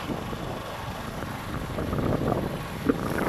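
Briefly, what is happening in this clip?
Wind buffeting the microphone over the low rumble of a moving vehicle's engine and road noise, in uneven gusts.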